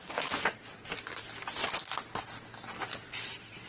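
Paper pages of a coil-bound handmade journal being turned by hand: two louder rustles, about half a second in and about two seconds in, with small crinkles and ticks between.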